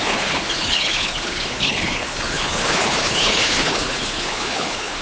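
Beach ambience: the even hiss of small waves washing onto the sand, with birds chirping a few times.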